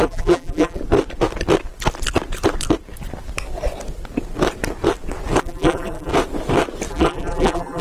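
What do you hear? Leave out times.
Close-miked crunching of heavily powdered shaved ice, sweet-potato flavoured, as it is bitten and chewed.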